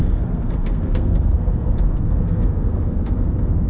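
Interior noise of a 2003 BMW E39 M5 on the move: the S62 V8 running at steady revs under a low road and tyre rumble, with a few faint clicks.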